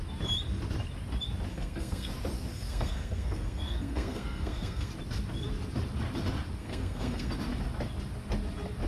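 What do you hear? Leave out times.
Freight train of covered hopper cars rolling past close by: a steady low rumble with wheels clicking over the rail joints.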